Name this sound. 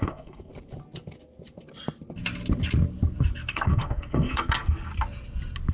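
bolt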